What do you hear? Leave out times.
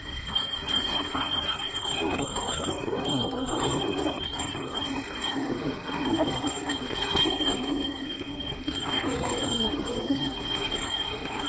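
Mountain bike rolling downhill on a dirt trail: tyres on loose dirt and the bike rattling over bumps, with a steady high-pitched whine running throughout.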